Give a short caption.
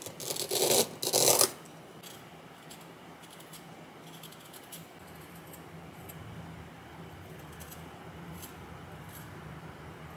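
Kitchen knife cutting through fresh ginger root onto a plastic cutting board.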